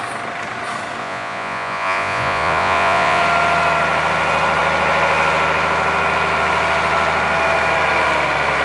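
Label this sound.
dump truck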